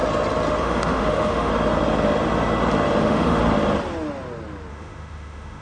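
Yeedi K700 robot vacuum running on carpet: a steady whir of its suction fan and brushes. About four seconds in, it winds down with a falling whine and fades.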